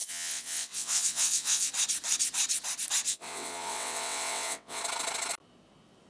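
Sandpaper rubbed by hand back and forth over a wooden cleaver handle in quick strokes, about five a second. About three seconds in it gives way to a steadier rasp of a metal file on the wood, which stops suddenly near the end.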